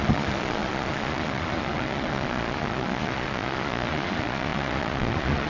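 Heavy ocean surf and wind making a steady rushing noise, with wind buffeting the microphone in a couple of low thumps.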